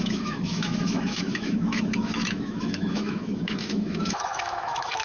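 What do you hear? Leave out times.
Wet cement mortar being scooped and pressed with a small trowel into a steel pot: scrapes and light clicks of the trowel and mortar against the metal.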